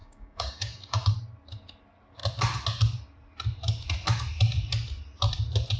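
Typing on a computer keyboard: quick, irregular key clicks in short runs, with brief pauses between runs.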